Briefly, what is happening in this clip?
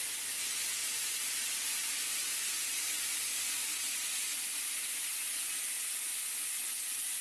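FDY yarn spinning and drawing machine running: a steady high-pitched hiss with a faint low hum underneath.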